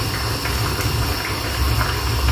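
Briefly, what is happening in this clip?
Thickening gravy bubbling and ticking softly around pork spareribs in a frying pan, over a steady low hum.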